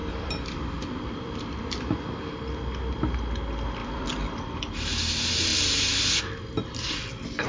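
Metal spoon clinking and scraping against a bowl of rice while eating: a few scattered light clicks over steady low room noise. About five seconds in, a steady hiss lasts about a second and a half.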